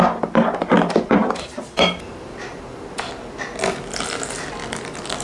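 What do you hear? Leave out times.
Plastic spoon knocking and clicking against a glass bowl while a thick slime mixture is stirred.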